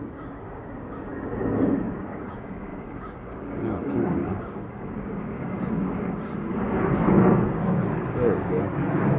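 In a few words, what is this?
engine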